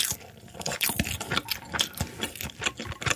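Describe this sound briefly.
Close-miked chewing of raw horse mackerel sashimi: dense, wet, crunchy mouth clicks.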